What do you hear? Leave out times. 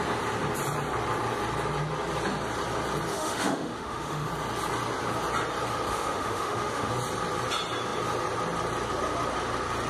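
Steady running noise from a machine or engine.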